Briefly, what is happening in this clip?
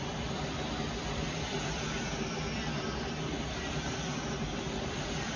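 Steady, even hiss and hum of a running conveyor tunnel furnace used to bake dye-sublimation mugs, its wire-mesh belt moving a mug toward the exit.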